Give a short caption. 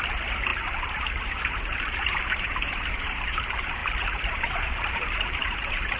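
Shallow stream trickling steadily over stones, a quiet continuous splashing, with a steady low hum underneath.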